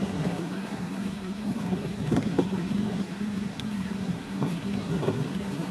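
Car driving slowly through floodwater, heard from inside the cabin: a steady low engine drone with a few faint knocks.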